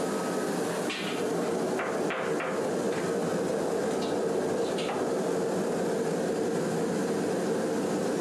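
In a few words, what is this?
pneumatic riveter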